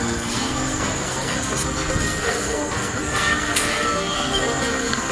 ambiente sonoro en el parque de la cuarta etapa de la esperanza en el que se realizan diariamente actividades recreo deportivas.
Villavicencio, Meta, Colombia